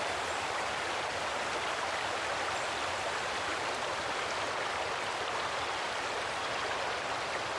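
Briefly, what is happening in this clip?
Steady rushing noise of heavy rain and flowing floodwater.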